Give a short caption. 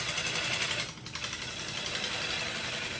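Wood lathe spinning a walnut bowl.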